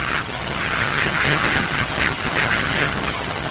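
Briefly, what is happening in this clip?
Steady rush of wind and road noise from a car driving at speed on an open highway.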